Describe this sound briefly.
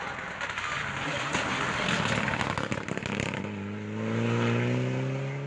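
Rally cars accelerating hard along a tarmac stage, engines revving up through the gears with a drop in pitch at each shift.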